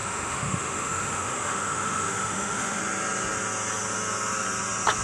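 Remote-control crop-spraying helicopter, a steady engine-and-rotor drone holding one pitch throughout, with a brief click about five seconds in.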